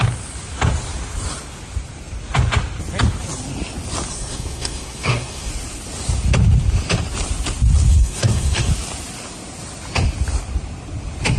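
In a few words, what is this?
rice stalks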